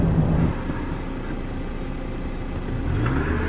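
A car engine running, heard faint and lo-fi through security-camera footage, rising in pitch near the end as the car pulls away. A steady high-pitched whine runs underneath.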